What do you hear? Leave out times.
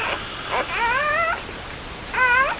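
Newborn puppies crying faintly while nursing.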